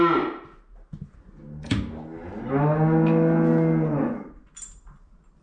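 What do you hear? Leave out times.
Dairy cows mooing.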